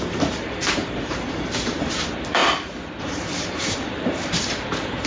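One sharp knock about two seconds in, with a few faint clicks over quiet room tone.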